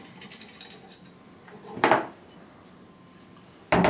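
Bronze impeller being spun by hand off the reverse-threaded shaft of a Taco 1900 series pump, with faint metal rubbing and light ticks at first. One louder short knock comes about one and a half seconds in, as the impeller comes free.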